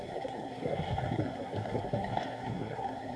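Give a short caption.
Muffled underwater noise through a GoPro's waterproof housing: a scuba diver's regulator breathing.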